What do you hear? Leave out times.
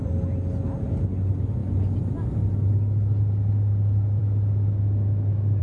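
Cabin noise of a Porter Airlines Dash 8 Q400 turboprop moving on the ground.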